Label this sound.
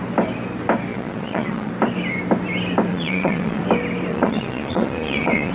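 footsteps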